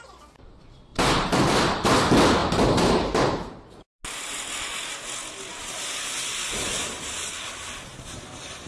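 Chakri (ground spinner firecracker) spinning on pavement, a loud, crackling hiss of spraying sparks for about two and a half seconds. It breaks off briefly, then goes on as a steadier, quieter hiss while it keeps spinning.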